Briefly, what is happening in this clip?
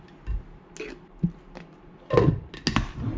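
Plastic lid being fitted onto a glass food container of chicken wings in sauce.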